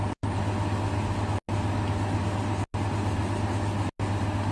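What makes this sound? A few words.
background hum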